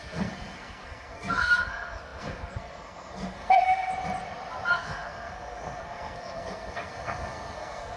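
Steam train running past on a heritage railway, with short whistle sounds: a brief one about one and a half seconds in and a louder, lower one about three and a half seconds in, over the steady running noise of the train.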